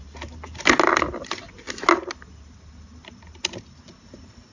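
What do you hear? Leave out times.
Screwdriver tip and shaft clinking and rattling against a motorcycle battery's terminal screw as it is tightened, in a few short metallic clatters.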